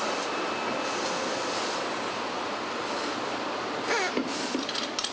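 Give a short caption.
Steady machinery noise of a truck assembly line.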